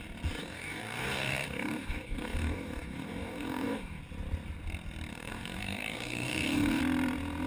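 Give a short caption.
Motocross bike engine revving hard and backing off again and again through the turns and straights, heard through a helmet-mounted camera. Wind buffets the microphone, and scattered knocks come from the bike hitting bumps.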